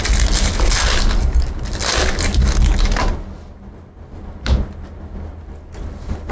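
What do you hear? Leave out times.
A cardboard card box and its foil card packs being torn open by hand: irregular ripping and crinkling of wrapper.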